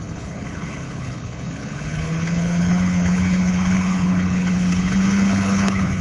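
Outboard motor on an inflatable rescue boat running steadily. A little over one and a half seconds in, its pitch and loudness rise slightly as it is throttled up, then hold.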